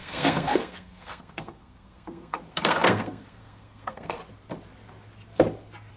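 Cardboard and plastic being handled in a lawnmower's shipping carton: scuffs and rattles as a loose plastic part is lifted out, with a louder rustle about three seconds in and a sharp knock about five and a half seconds in.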